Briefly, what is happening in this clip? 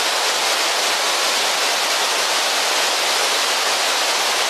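Waterfall on a river pouring over a low rock ledge: a steady, unbroken rush of white water.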